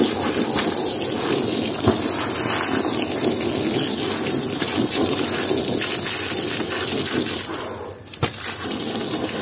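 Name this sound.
water stream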